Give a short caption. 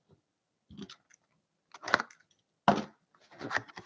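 Hands opening a cardboard SPX hockey card hobby box: scattered scrapes, taps and tearing of the cardboard.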